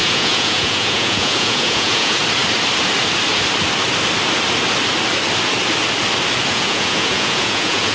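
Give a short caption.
Steady rush of water pouring over many shallow, terraced waterfall cascades.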